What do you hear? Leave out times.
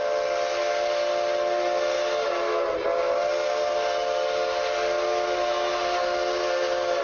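Locomotive sounding a loud multi-note chord signal in two long blasts.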